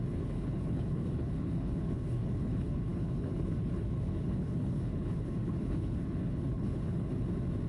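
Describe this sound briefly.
Boeing 737 cabin noise in flight, heard from a window seat over the wing: a loud, steady low rumble of jet engines and airflow, with a faint steady hum above it.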